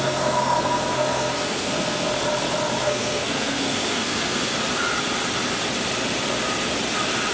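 Cessna 172's engine and propeller running at low power, heard inside the cockpit as a steady drone under heavy rushing noise, as the plane rolls out on the runway after landing. A tone in the engine note fades out in the first few seconds.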